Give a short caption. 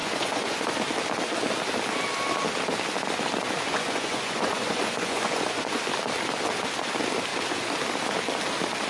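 Rain falling on forest leaves: a steady, dense patter of drops.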